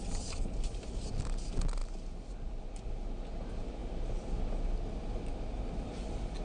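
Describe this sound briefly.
Cabin sound of a Jeep Grand Cherokee Overland crawling in four-low over a dirt trail: a steady low engine and tyre rumble.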